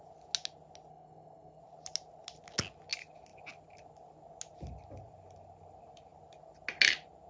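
Plastic lipstick tubes being handled and uncapped: a few sharp clicks and taps, the loudest near the end, over a faint steady hum.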